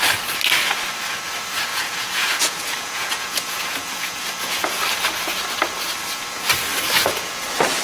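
A shop towel rubbing and wiping out the starter bore in an ATV engine case, heard as faint rustling with scattered light clicks and taps, a few sharper ones about half a second in and near the end.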